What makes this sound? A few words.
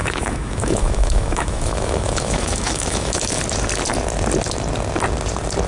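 clicks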